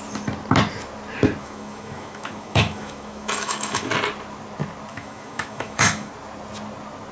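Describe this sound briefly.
K'nex plastic rods and connectors clicking as they are snapped together and handled on a wooden table: about twenty sharp, separate clicks at uneven spacing.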